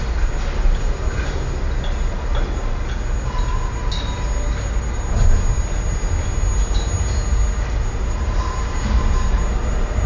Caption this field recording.
preparing food and repairing roof